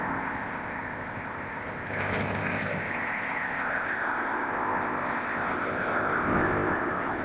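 Motorcycle engines running steadily, with the dense chatter of a crowd over them.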